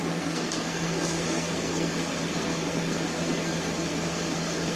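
Electric fan heater running with a steady low hum.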